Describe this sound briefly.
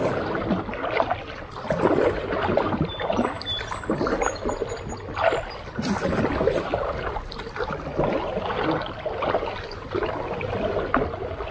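Creek water splashing and sloshing in an irregular, continuous run of strokes, with scattered sharp knocks.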